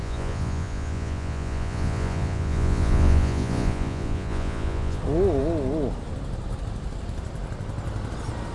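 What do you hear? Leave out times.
Strong wind buffeting the microphone over the steady noise of a congested street of idling cars and motorcycles.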